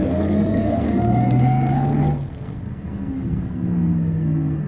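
Porsche Taycan Cross Turismo accelerating on snow: its electric drive whine climbs steadily in pitch over the hiss of tyres and spraying snow. The sound cuts off about two and a half seconds in, leaving a quieter low hum.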